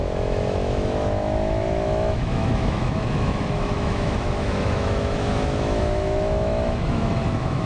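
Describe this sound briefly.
KTM 690 SMC R's single-cylinder LC4 engine under way.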